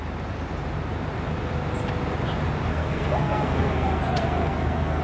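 Outdoor background noise: a steady low rumble, with a few faint higher calls or voices in the middle.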